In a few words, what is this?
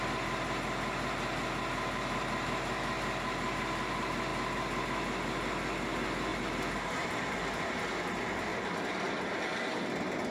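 diesel engine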